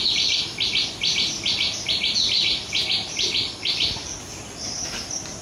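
Insects chirping: groups of short, buzzy, high-pitched chirps in quick succession, which stop a little after three and a half seconds in, over a steady high insect drone.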